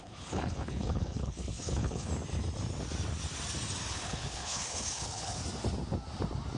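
Jet engines of a Boeing 737 passing low overhead on final approach: a loud, steady rush of engine noise with a high fan whine that peaks a little past the middle, mixed with wind buffeting the microphone.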